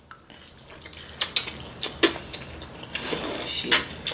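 Noodles being slurped from bowls, with a few sharp clinks of metal forks against the bowls.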